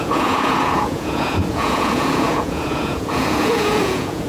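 Breath blown hard through pursed lips onto wet acrylic paint in a run of puffs, each about a second long, pushing the paint across the canvas.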